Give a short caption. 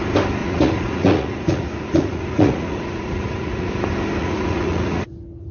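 Steady low machinery rumble.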